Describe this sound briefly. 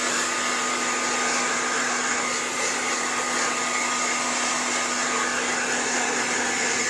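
Handheld hair dryer running steadily, a constant rush of air over a low motor hum, used to blow-dry a long-haired cat's fur.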